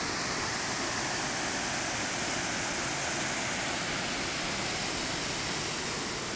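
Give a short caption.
Waterfall pouring over rock slabs into a pool.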